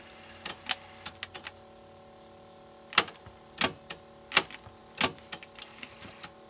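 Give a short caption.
Yamaha K-550 cassette deck's mechanical transport keys being pressed and released, a series of sharp clicks and clunks from the tape mechanism.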